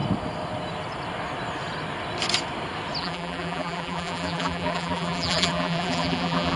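Bombardier CRJ900 regional jet's rear-mounted turbofans running during the landing roll: a low rumble with a faint steady whine, getting louder near the end as the jet draws closer. Short bird chirps come through a few times.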